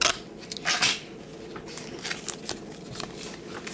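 Foil Pokémon card booster packs and plastic blister packaging being handled. There are two louder crinkles in the first second, then lighter rustling and crackling.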